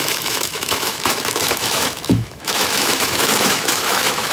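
Clear plastic wrapping crinkling and tearing as it is cut open with scissors and pulled apart, in a rapid string of small crackles that grows denser after a brief pause about two seconds in.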